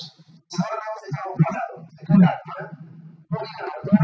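Only speech: a man talking into a handheld microphone over a sound system, with a low steady hum beneath.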